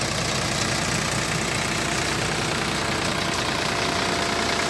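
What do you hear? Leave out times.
Tractor-driven groundnut thresher running steadily under load, its noise blended with the Farmtrac 45 HP tractor's diesel engine as groundnut vines are fed into the machine.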